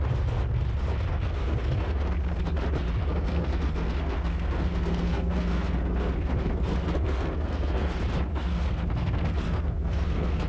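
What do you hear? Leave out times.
Wind buffeting the microphone on a moving motorcycle, a loud steady rumble with the engine's low drone beneath it.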